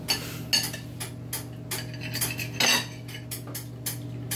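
Metal tongs clicking and clattering against a plate and a foil-lined tray as barbecued ribs are served: a run of sharp clicks, with one louder clatter just after halfway.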